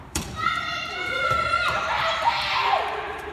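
Two rubber playground balls thudding on a gym floor about half a second apart, then a long, high-pitched shout lasting about two seconds, echoing in the hall.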